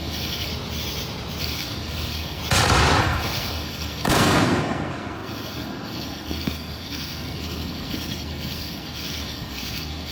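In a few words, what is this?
fireworks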